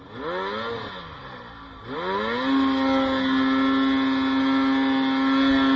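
Snowmobile engine idling, blipped once, then revved up and held at a steady high pitch for about four seconds while the sled pushes through deep powder, dropping back near the end.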